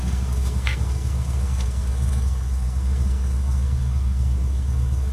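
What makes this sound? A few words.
car engine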